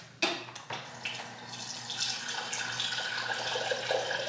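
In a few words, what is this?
water dispenser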